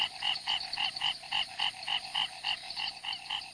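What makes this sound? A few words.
frog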